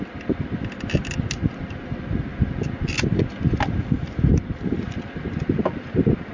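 Hands handling a stainless steel Thermos can holder, with crinkling and a few sharp clicks as its paper label is peeled off, over an irregular low rumble of wind noise.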